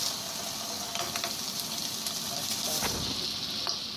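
Shrimp frying in melted butter in a nonstick frying pan: a steady sizzle, with a few light taps as wooden chopsticks move the shrimp in the pan.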